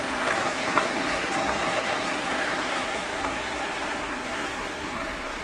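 A small hatchback car driving on a gravel road: its engine running steadily under a continuous crunching hiss from tyres on gravel, easing slightly toward the end.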